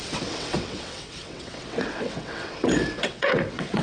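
A few short, sharp knocks and clicks in a stable, after about three seconds of near-quiet.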